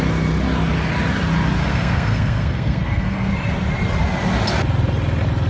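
Motorbike engine running steadily, with a short sharp click near the end.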